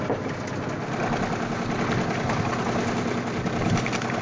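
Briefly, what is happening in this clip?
A fishing boat's engine running steadily.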